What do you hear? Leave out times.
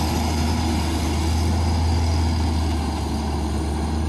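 Heavy construction machinery's diesel engine running steadily.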